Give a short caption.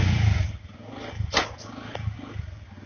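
Small motorcycle engine kick-started.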